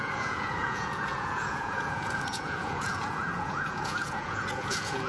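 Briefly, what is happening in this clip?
Several sirens wailing at once, their overlapping tones slowly rising and falling in pitch.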